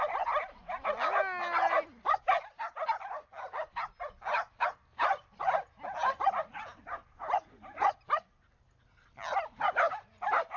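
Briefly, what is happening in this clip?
A pack of five Shetland sheepdogs barking together, with rapid, overlapping sharp barks.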